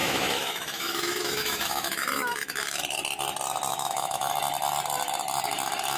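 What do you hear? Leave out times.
Steady wash of heavy rain and floodwater, crackling close to the microphone, with a motor vehicle's engine running alongside.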